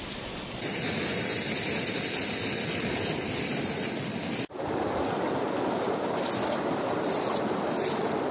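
Rushing stream water, a steady noise that jumps louder about half a second in and drops out for an instant about four and a half seconds in before running on.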